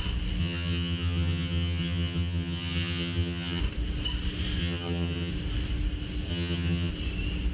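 Diesel locomotives running out of sight: a steady low rumble with a constant engine hum, and a steady high-pitched hiss above it.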